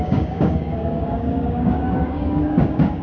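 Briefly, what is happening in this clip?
Keisei 3000 series electric train accelerating. The whine of its inverter-driven traction motors rises steadily in pitch over a rumble of wheels on rail, with scattered clicks at rail joints.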